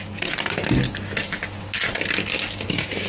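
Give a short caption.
A crumpled aluminium-foil ball crinkling and skittering on a wooden floor as a kitten bats it with its paws. The rustling comes in three bursts of quick crackles.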